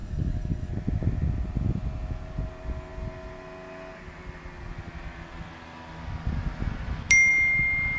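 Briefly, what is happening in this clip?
Wind rumbling on the microphone, with faint motorcycle engines at full throttle in the distance, their note rising slightly as the bikes approach.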